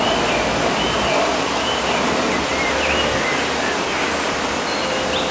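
Outdoor ambience: a steady low rumble with a faint steady hum and small birds chirping faintly now and then.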